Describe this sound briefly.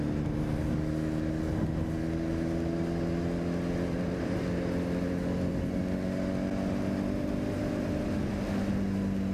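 Sport motorcycle engine cruising at a steady town speed.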